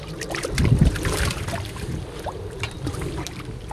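A hooked crucian carp thrashing at the water's surface, splashing repeatedly as it is pulled in on the line, loudest about a second in.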